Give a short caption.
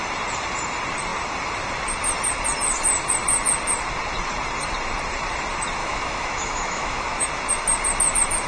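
Thin, high-pitched calls of small songbirds at intervals, some as short rapid trills, over a steady outdoor hiss.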